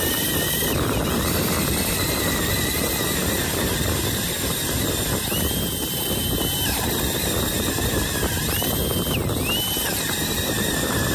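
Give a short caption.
Cordless drill driving an ice-auger bit down through lake ice: a steady grinding of the blades cutting ice, with the drill motor's high whine rising and holding several times.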